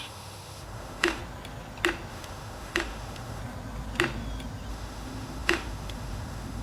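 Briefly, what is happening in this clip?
Bamboo windmill bird scarer knocking as its propeller turns in the wind, a small striker hitting the bamboo frame.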